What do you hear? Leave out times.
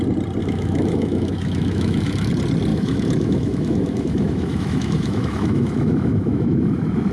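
Reims-Cessna F150M's four-cylinder air-cooled engine and propeller running at low taxiing power as the light plane rolls close past, a steady low rumble.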